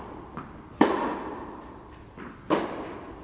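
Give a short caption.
Tennis rally in an indoor hall.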